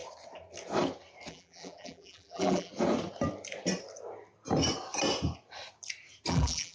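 A metal spoon clinking and scraping against a plate in short, irregular strokes, the loudest about four and a half seconds in.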